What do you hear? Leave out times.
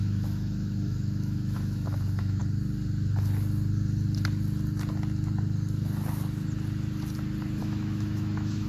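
A steady low machine hum, swelling and easing slightly in level, with sparse soft crackles and ticks of hands digging and sifting through potting soil in a plastic container as sweet potatoes are pulled out.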